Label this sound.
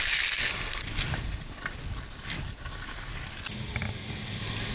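skis on snow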